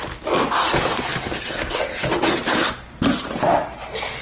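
Cardboard box being opened by hand: its flaps and tuck-in lid scrape and rub. Two sharp knocks come about three seconds in, as the lid comes free.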